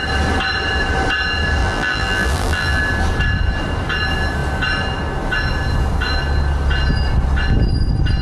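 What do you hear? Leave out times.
New Jersey Transit MultiLevel double-deck commuter train passing on the near tracks: a steady low rumble of wheels on rail, with several steady high-pitched tones over it through most of the pass and a string of regular clicks as the cars roll over the rail joints.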